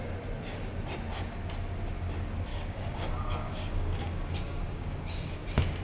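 Marker pen drawing outlines on a painting, a run of short, uneven scratching strokes over a steady low hum. A sharp tap about five and a half seconds in.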